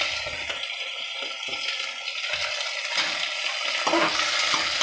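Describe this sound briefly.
Potatoes, peas and chopped vegetables sizzling in hot oil in an aluminium pressure cooker, stirred with a metal ladle that scrapes and clinks against the pot again and again.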